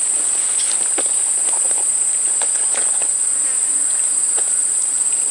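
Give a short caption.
Steady, high-pitched insect drone, one unbroken shrill tone, with a few faint clicks.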